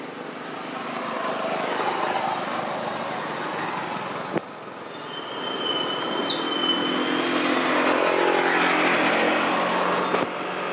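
Vehicle going past on a road: traffic noise swells, then peaks in a louder pass with an engine hum about three quarters of the way through. There is a sharp click about four seconds in and a double click near the end.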